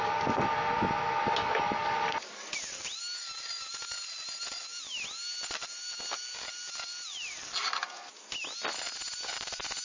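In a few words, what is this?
angle grinder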